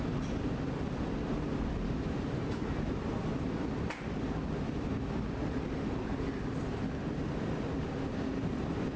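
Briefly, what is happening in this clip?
Steady rumbling noise inside the car of the LINK airport people-mover train while it stands at a station.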